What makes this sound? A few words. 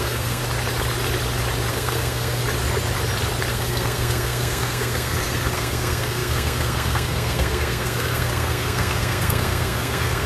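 traffic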